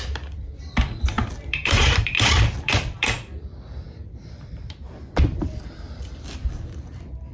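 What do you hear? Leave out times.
Metal parts of a WAP 5100 Turbo pressure-washer pump being handled in a bench vise during disassembly: scattered clicks, clinks and short scrapes.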